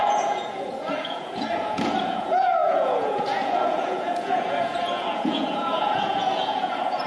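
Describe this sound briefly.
No-sting dodgeballs bouncing and thudding on a hardwood gym floor and off players, again and again at irregular moments, in a gymnasium, with players shouting and calling out between the impacts.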